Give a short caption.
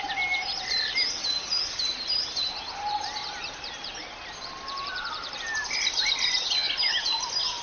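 Birdsong chorus: many overlapping birds chirping and trilling rapidly.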